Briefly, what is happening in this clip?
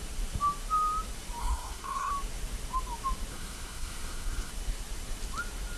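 A person whistling a wandering tune to himself, a string of short notes sliding up and down in pitch.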